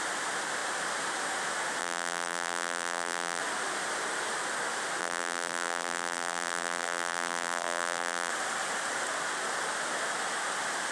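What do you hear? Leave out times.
Loud, steady rushing noise with no breaks or changes.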